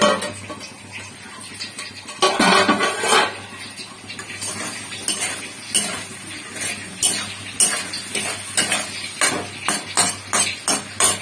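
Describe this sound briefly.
Metal spatula scraping and knocking against a metal kadai as onions and green capsicum are stir-fried, over a steady sizzle.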